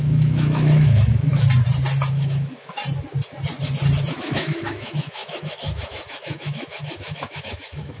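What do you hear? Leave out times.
Fresh coconut flesh grated by hand on a flat metal grater over a stainless steel bowl, for coconut milk: quick, even rasping strokes.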